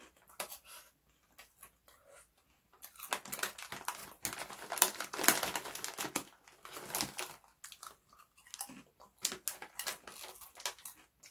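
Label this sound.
chewing chips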